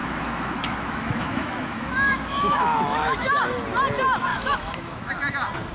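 Several children shouting and calling out during a youth football match: short, high-pitched overlapping yells from about one and a half seconds in until near the end, over steady outdoor background noise, with a single sharp knock about half a second in.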